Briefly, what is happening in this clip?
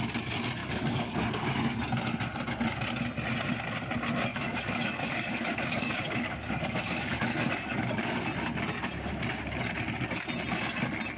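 Mahindra Sarpanch tractor's diesel engine running steadily under load while it drives a Shaktiman rotavator through dry soil.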